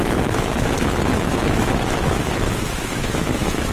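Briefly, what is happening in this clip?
Heavy downpour of rain pouring onto paved street and puddles, a steady dense hiss of rain hitting the ground.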